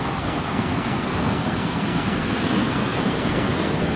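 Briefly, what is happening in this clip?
Ocean surf breaking and washing up a sandy beach.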